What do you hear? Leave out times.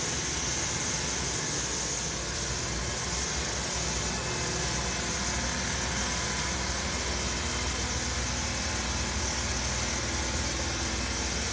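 Steady running of idling truck and vehicle engines with continuous street noise.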